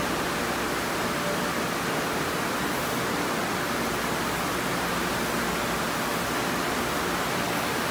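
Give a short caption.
Car wash tunnel in operation: a steady rush of water spraying onto cars and spinning cloth wrap brushes, with a faint steady hum of pumps and motors under it.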